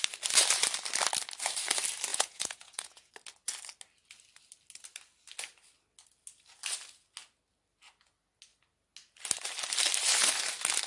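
Small clear plastic zip bags of diamond-painting drills crinkling as they are handled and turned over. Dense rustling at first, thinning to scattered rustles, then a pause of about two seconds before the crinkling picks up again near the end.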